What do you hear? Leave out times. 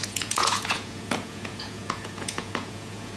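A metal measuring spoon scooping baking soda out of its tub: a string of short, crunchy scrapes and light clicks.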